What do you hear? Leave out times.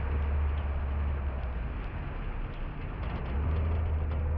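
Steady rain falling on a car's hood where the camera is mounted, over a low rumble of the moving car and wind on the microphone.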